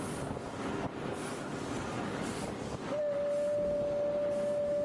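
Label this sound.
steam whistle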